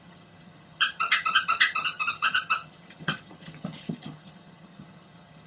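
A dog's squeaky toy squeezed in a quick, even run of about ten high-pitched squeaks, then a thump and a few short, lower sounds about half a second later.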